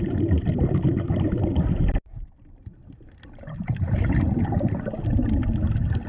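Underwater water noise recorded in a sea cave: a dense rushing with many small crackles. It cuts off suddenly about two seconds in and builds back up a second or so later.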